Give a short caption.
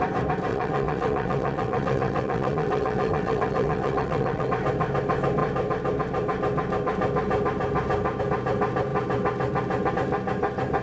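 Kromhout 2H3 marine diesel engine running steadily, its exhaust beating out of the boat's stack in a fast, even rhythm.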